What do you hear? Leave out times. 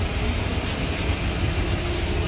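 Body filler on a car's steel quarter panel being hand-sanded with sandpaper on a rubber sanding block: a steady scratchy rasp of long back-and-forth strokes, with a few short pauses.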